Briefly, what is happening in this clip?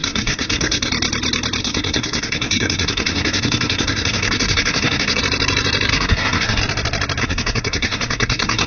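Old tractor engine running steadily with a rapid, even firing beat, its speed wavering slightly at times.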